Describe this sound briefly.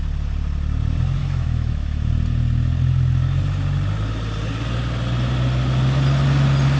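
Toyota LandCruiser Troop Carrier's engine pulling away.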